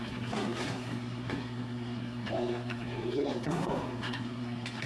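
Short metallic clicks and a rattle from a Heritage Rough Rider single-action revolver as its cylinder is taken out, twice: about half a second in and again about three and a half seconds in. A steady low hum runs underneath.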